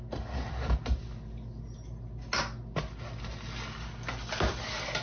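Tape and a cardboard shipping box being handled: soft scraping and rustling, broken by two sharp snaps, the louder one about a second before the end.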